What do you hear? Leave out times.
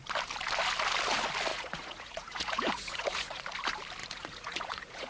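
Two hooked shad thrashing and splashing at the water's surface beside a small boat.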